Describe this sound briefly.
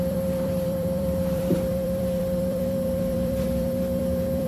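Steady electrical hum with a high whine inside an electric city bus standing still, with a few faint clicks.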